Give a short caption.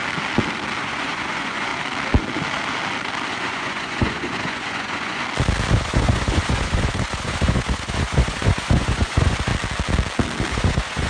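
Long hanging strings of Chinese firecrackers going off in a continuous rapid crackle of sharp bangs.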